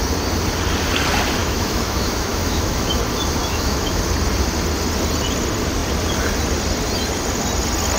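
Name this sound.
insects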